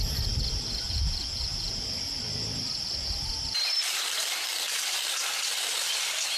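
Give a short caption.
Steady high-pitched chirring of insects with an irregular low rumble underneath.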